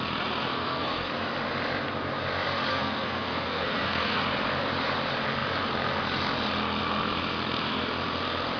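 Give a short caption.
Several midget race cars' engines running at racing speed around a short oval, a steady high-pitched drone that rises and falls in pitch as cars go by.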